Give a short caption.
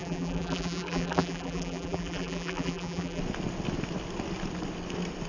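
Mountain bike rolling along a gravel trail with wind buffeting the microphone.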